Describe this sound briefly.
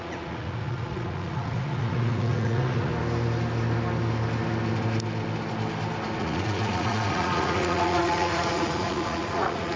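MFA Spearfish radio-controlled speedboat with a Leopard 5692 1340kv brushless motor running flat out, its high motor whine mixed with the hiss of the hull and wake.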